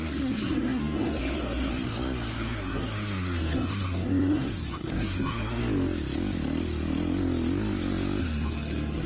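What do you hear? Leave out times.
Dirt bike engine heard on board, revving up and down without pause as the throttle is worked through a race section.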